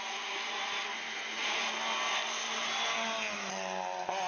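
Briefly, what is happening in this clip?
Several rally cars passing at speed one after another, their engines revving high with the pitch jumping up and down as they accelerate and lift through the bends.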